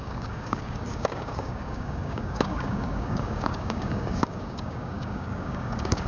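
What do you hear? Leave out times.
Tennis rally on a hard court: a string of sharp pops at irregular intervals from the ball being struck by racquets and bouncing, over a steady low background rumble.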